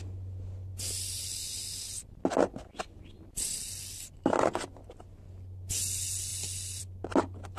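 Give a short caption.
Small ceramic skate bearings, lubricated with graphite powder, spun one after another between the fingers.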